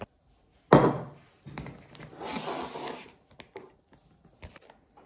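A glass cup set down on a wooden table with a sharp knock about a second in. It is followed by a plastic pouch crinkling in the hands for a second or so, and a few light clicks.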